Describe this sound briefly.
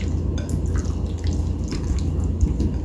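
Hands squishing and mixing raw chicken pieces in a wet marinade in a ceramic dish. The sound is a run of small, irregular wet clicks and smacks.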